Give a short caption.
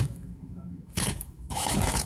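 Plastic DVD cases being handled and shuffled: a run of irregular sharp clicks and clacks mixed with short rustling and crinkling.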